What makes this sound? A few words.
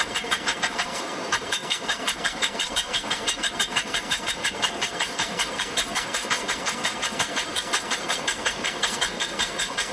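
hammer on anvil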